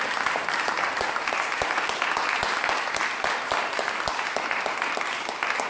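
Audience applauding: many hands clapping steadily after a talk.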